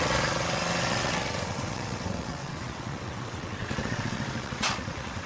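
Suzuki Tempter 400's big single-cylinder engine idling with a steady pulse, its tone shifting lower about two seconds in. A single sharp click sounds about four and a half seconds in.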